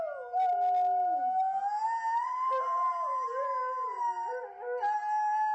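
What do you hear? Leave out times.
Husky-type dogs howling together in long, drawn-out howls. Several voices overlap, one holding a fairly steady pitch while another slides up and down, with a few short breaks between howls.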